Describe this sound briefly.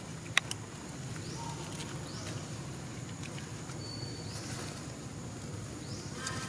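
Forest ambience.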